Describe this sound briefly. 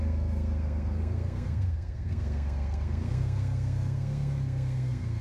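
Kawasaki Teryx side-by-side driving through snow, heard from inside the cab, its engine running with the pitch rising and falling as the throttle changes.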